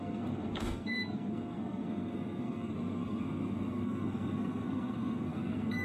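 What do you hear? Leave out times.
A Cosori air fryer's touch panel gives several short single beeps as its buttons are pressed.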